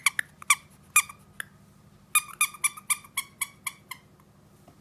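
A pink strawberry plush squeaky toy squeezed by hand, giving short, sharp squeaks in two quick runs about a second apart.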